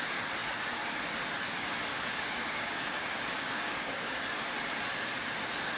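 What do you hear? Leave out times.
Rotary pulp-juice bottle filling machine running steadily: an even mechanical whir and hiss from the turning filling carousel, with a faint high tone held throughout.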